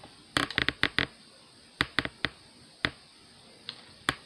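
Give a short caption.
Plastic parts of a Transformers Legacy Blurr action figure clicking and clacking as it is twisted and snapped into robot mode by hand. Single sharp clicks are scattered through.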